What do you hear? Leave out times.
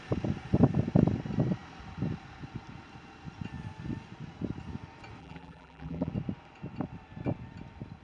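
Footsteps and handling knocks from a handheld camera carried while walking on a gravel path: irregular low thuds, a few of them louder. A faint steady hum runs underneath.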